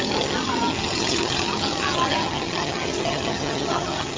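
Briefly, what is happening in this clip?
Steady drone of small 7 hp boat engines racing, mixed with many overlapping voices of onlookers talking.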